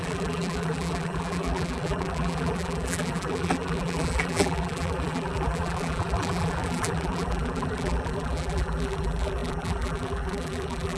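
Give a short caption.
Honeybees buzzing in a steady drone around an open hive.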